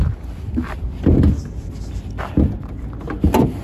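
Footsteps on gravel with three separate knocks, the last a sharp click near the end, as a car's hood is released and raised.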